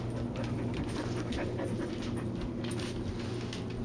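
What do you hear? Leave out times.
Samoyed puppy nosing and pawing at a tennis ball on a tile floor: scattered sharp clicks and taps on the tiles.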